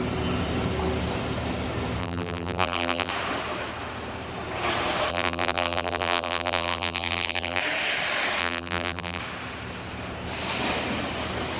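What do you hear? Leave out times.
Liebherr 954 scrap handler at work: its diesel engine runs with a steady drone.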